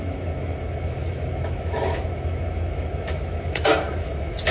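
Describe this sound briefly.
Sharp plastic clicks and snaps from handling a cat6 cable in a hand-held crimp-and-strip tool and working the wires by hand, over a low steady hum.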